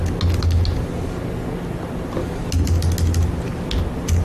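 Typing on a computer keyboard: three short runs of key taps, near the start, around the middle and near the end.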